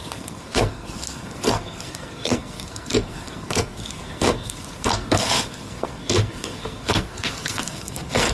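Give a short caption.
Hands squeezing and kneading foam-bead slime (floam): a dense crunching and crinkling of the beads. After a cut it goes much quieter.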